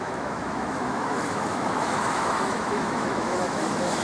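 Street traffic on a wet road: a steady hiss of tyres and engines that swells a little around the middle, with faint voices mixed in.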